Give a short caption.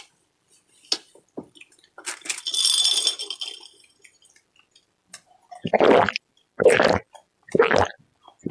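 Close-up eating sounds: quiet chewing and mouth noises.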